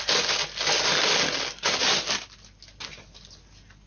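Packaging crinkling and rustling as an item is unwrapped, in a run of noisy bursts for about two and a half seconds, then a few light clicks before it goes quiet.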